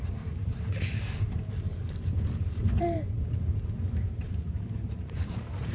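Steady low rumble of a moving car heard from inside the cabin: road and engine noise with some wind. A short falling voice-like sound cuts in about three seconds in.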